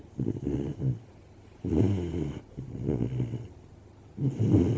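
A 13-week-old golden retriever puppy snoring in her sleep, one snore with each breath, coming roughly every two and a half seconds with quieter pauses between.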